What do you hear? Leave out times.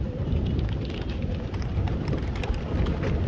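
Many rock pigeons' wings flapping and clattering as the flock lands and takes off close by, a dense patter of small wingbeats, over a steady rumble of wind on the microphone.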